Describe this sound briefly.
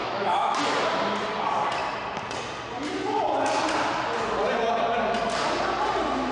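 Badminton rackets striking a shuttlecock in a rally, a string of sharp cracks at irregular intervals, each ringing on in a large hall, with voices behind.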